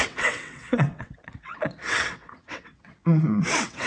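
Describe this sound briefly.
A man breathing hard through his mouth in repeated sharp, hissing breaths.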